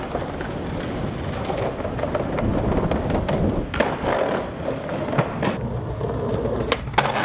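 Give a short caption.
Skateboard wheels rolling over concrete pavement, the noise swelling and fading, with a few sharp clacks of the board popping and landing on tricks.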